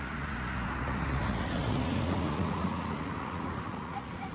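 Road traffic: a car passing on the road, its engine and tyre noise swelling about a second in and easing off toward the end.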